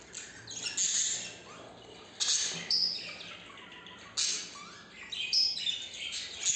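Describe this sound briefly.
Budgerigars chirping and chattering in a cage, short calls and pitch-gliding squawks coming in quick bursts with brief gaps between them.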